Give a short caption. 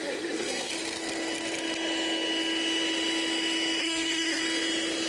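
Hoover Handy Plus 6-volt cordless handheld vacuum cleaner running with a steady, even-pitched motor hum and hiss as it picks up dry split peas and lentils from a rug.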